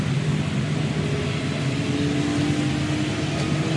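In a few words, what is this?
vehicle engine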